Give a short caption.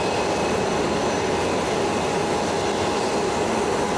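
Aircraft turbine engines idling.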